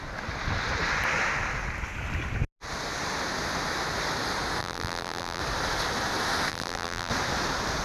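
Sea surf breaking and washing over shoreline rocks, a steady rush with wind buffeting the microphone. The sound drops out completely for a moment about a third of the way in, then carries on.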